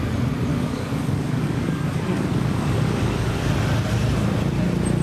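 Low, steady rumble of motor vehicle traffic, a vehicle engine running nearby and growing louder near the end.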